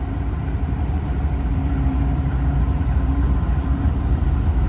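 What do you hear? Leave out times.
Diesel-electric freight locomotives (GE CW44AC) running past.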